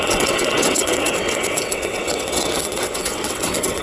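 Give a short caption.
Wheels of garden-railway model freight cars clicking along the track as the train rolls past, over a light rolling noise, the clicks thinning and the sound fading as the cars move away.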